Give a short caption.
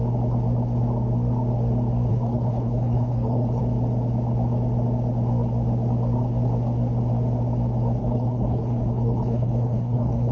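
Aquarium pump humming steadily: a low hum with a rougher buzz above it.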